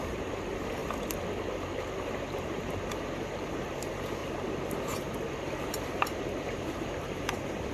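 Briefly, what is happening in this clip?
Steady rush of flowing river water, with a few small sharp clicks scattered through it.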